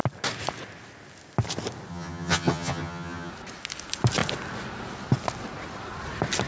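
Sharp knocks, mostly in quick pairs, repeating roughly once a second over a faint background hiss.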